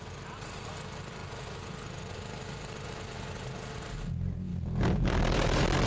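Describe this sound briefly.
A steady mechanical drone slowly builds.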